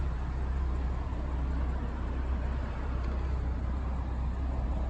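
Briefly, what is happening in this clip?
Steady low rumble of a car.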